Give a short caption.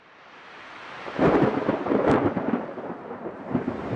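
A thunderstorm-like rumble with sharp cracks opens a rock track.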